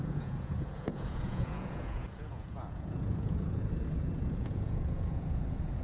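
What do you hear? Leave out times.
Outdoor background noise in a busy car park.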